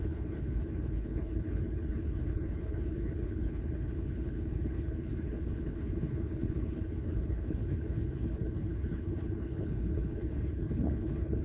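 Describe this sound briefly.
A steady low engine rumble with a constant droning hum.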